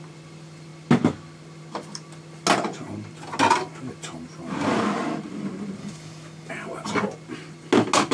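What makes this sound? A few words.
kitchen clatter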